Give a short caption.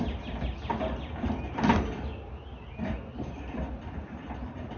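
Irregular clicks, taps and rattles of a wire birdcage and its plastic dishes being handled, repeated throughout.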